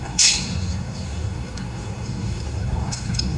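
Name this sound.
animal call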